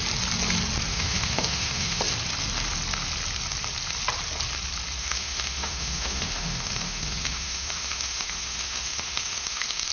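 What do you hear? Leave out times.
Yard-long beans sizzling steadily as they stir-fry in hot oil in a pan, with scattered light clicks.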